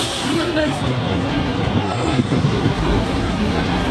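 Busy city street noise: traffic running steadily, with passers-by talking faintly.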